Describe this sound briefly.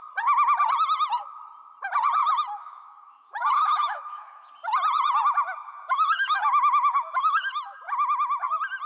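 A high, bird-like whistling: two held tones.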